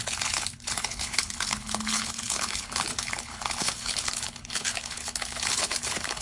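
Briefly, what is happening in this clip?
Thin clear plastic wrap crinkling and tearing as it is peeled off a stack of trading cards.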